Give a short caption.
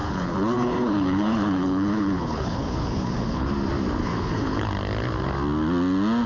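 Motocross bike engine revving hard and easing off again and again.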